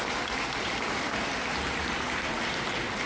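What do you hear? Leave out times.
Dolphins swimming fast laps through the show pool, churning and splashing the water, with the hum of a crowd in the hall.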